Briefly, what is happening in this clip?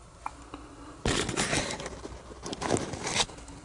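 Small parts and tools being handled at a workbench: scattered light clicks and a few short scraping, crinkling noises.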